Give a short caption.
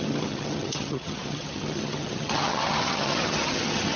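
Thunderstorm.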